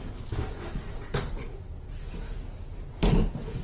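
Corrugated cardboard shipping box being opened by hand: flaps rustling and scraping, with two sharp knocks, one about a second in and one near the end.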